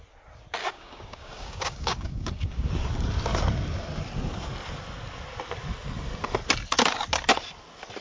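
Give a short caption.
Skateboard wheels rolling on a concrete skatepark surface, a steady rumble, broken by several sharp clacks of the board striking the concrete and a ledge.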